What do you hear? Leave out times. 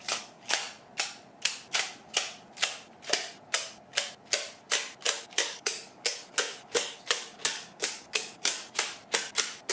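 Plastic magnetic building tiles clicking sharply as they snap together.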